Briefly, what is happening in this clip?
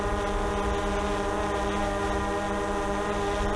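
DJI Mavic 2 Zoom quadcopter's propellers giving a steady, many-toned whine while it hovers low, with small shifts in pitch.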